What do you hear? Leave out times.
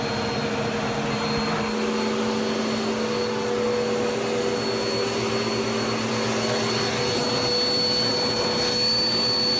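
Upright vacuum cleaner running steadily over carpet, its motor giving a high, even whine.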